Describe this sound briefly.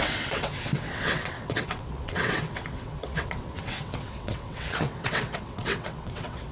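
Paper planner pages and small stationery supplies being handled: soft paper rustling with scattered light clicks and taps.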